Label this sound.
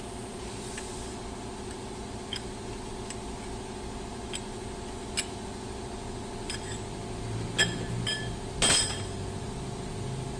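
socket wrench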